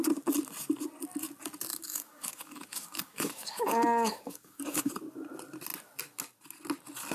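Foil wrapper of a Pokémon card booster pack crinkling and tearing in the hands as it is opened, as a run of sharp, irregular crackles. About three and a half seconds in there is a short hummed voice sound.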